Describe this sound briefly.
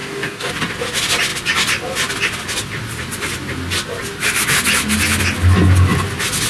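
Foam sponge rubbing liquid finish onto a wooden board in repeated wiping strokes.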